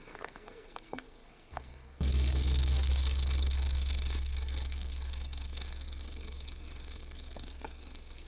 Sierakow Landscape Park, building at the lake beach - metal bar
There is an desolated building at the beach in the landscape park in Sierakow. At the side of it there used to be a big double wing door. The frame is still there, all rusted, bent and loose. When kicked it makes a bell/gong like sound as well as long, vibrant sound - almost like a cricket. (roland r-07)
1 May 2019, 12:45